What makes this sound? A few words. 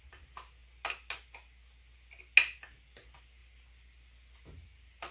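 wrench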